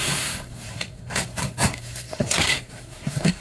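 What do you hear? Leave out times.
Box cutter slitting the packing tape on a large cardboard box, with scraping and rasping as the blade runs along the seams. Cardboard flaps knocking and rustling as they are pulled open.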